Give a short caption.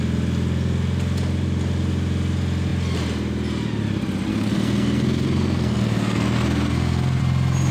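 Gravely tractor engine running steadily while plowing snow with a front blade, its pitch dipping and coming back up a few times as it takes the load.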